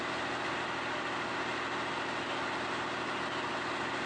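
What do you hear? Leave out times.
Tatra 815 fire engine's diesel engine running steadily while it powers the water pump, with the hiss of the roof monitor's jet.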